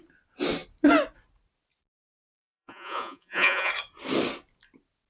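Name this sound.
human gasping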